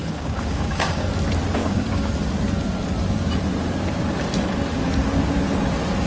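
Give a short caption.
Heavy diesel earthmoving machinery working: a Komatsu D85EX crawler bulldozer and a crawler excavator running under load, a steady deep rumble with the grinding of earth and rock being pushed. A few sharp clanks of rock come through it.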